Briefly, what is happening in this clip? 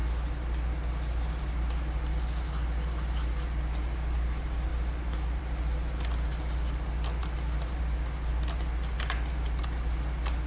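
A steady low electrical hum on the recording, with faint scratching and scattered clicks of a stylus on a graphics tablet and computer keys as the mesh is sculpted.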